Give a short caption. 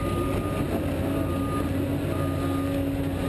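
Caterpillar 345D hydraulic excavator's diesel engine running steadily under working load as the machine digs and swings its bucket. A higher-pitched tone comes and goes in short pulses over it several times.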